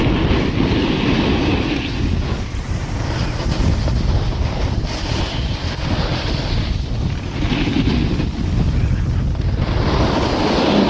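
Wind buffeting the microphone of a pole-mounted camera, with the scraping hiss of a snowboard's edges on groomed snow that swells and fades several times as the rider turns.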